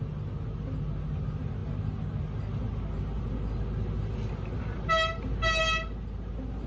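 Miniature train's horn sounding two toots, a short one and then a longer one, over the steady low rumble of the train running as it rolls out of its tunnel.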